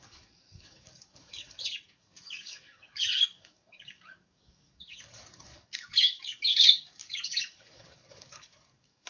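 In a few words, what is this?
budgie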